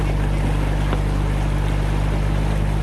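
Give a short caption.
Small fishing boat's motor running with a steady low drone, over the wash of the sea.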